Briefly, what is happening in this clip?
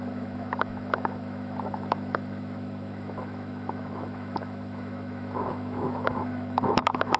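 An aquarium pump's steady low mains hum, heard through the water by a submerged camera.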